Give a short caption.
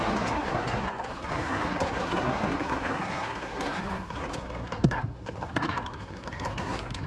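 Drink cans being fed by hand into a TOMRA reverse vending machine.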